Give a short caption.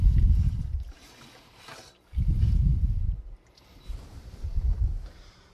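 Pot of cooked pasta drained into a colander in a kitchen sink: a few sharp metal clinks.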